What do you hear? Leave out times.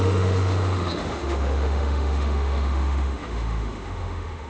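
Komatsu crawler bulldozer's diesel engine running as it pushes a load of soil, a deep steady drone.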